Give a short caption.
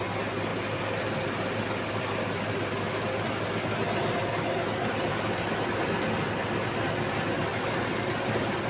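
Mobile rice mill running while milling palay: a steady engine hum with the dense rush of the hulling and milling machinery.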